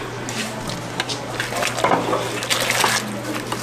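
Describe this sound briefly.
Scattered clinks and knocks of dishes and utensils.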